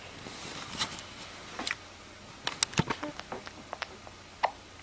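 A sleeping baby sucking on her fist: a few soft breathy sounds first, then a quick, irregular string of small clicks and smacks.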